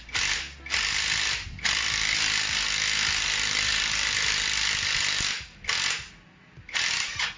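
Cordless impact driver hammering on a bolt of a Yamaha Mio scooter's engine support bracket to undo it. It starts with two short bursts, then one long run of about four seconds, then two more short bursts near the end.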